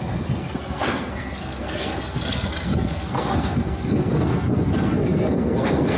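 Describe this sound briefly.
Kobelco hydraulic excavator working at a soil face: its diesel engine runs under load with a dense rumble, and the bucket and linkage give sharp knocks now and then.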